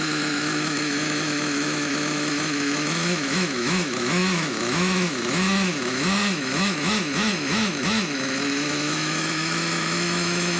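Redcat Tornado S30 RC truck's nitro engine idling, then revved in a quick string of short throttle blips, each rising and falling in pitch. It then settles back to a steady idle that creeps slightly higher near the end. The engine is running with an air leak, which the owner thinks comes from loose exhaust bolts.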